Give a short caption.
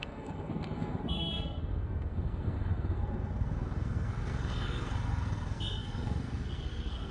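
Busy city-street traffic: scooters, motorbikes and cars running, with several short horn toots.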